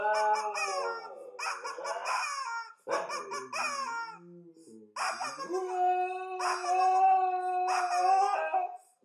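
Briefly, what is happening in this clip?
Rubber chicken toy squeezed over and over, its squawks mixed with a dog howling along.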